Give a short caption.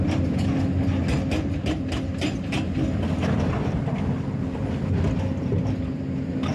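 Hyundai crawler excavator's diesel engine working under load with a steady drone, while its steel bucket scrapes and clatters through broken quarry stone. A fast rhythmic rattle comes and goes in the latter part as the loaded bucket is lifted.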